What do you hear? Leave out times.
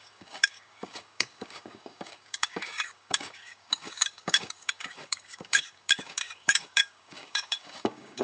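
A metal fork clinking and scraping against a ceramic bowl as rice is stirred into beaten eggs: many quick, uneven taps.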